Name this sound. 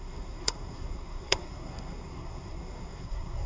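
clicks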